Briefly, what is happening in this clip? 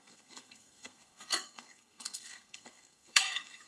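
Steel knife and fork handled on a ceramic plate: scattered light clicks and clinks as they are picked up.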